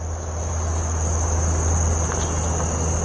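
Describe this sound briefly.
Steady, high-pitched chorus of evening insects.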